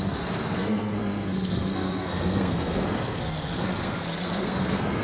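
Electric motors and propellers of an X550AIOP multicopter in flight, heard through its onboard keychain camera: a steady low buzz with a high whine that wavers up and down in pitch as the throttle changes, over a rushing noise.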